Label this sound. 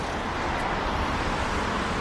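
traffic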